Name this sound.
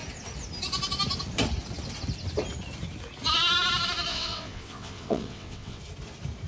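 lamb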